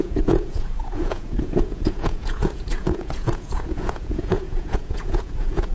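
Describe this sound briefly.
Powdery freezer frost being bitten and chewed: a steady run of crisp crunches.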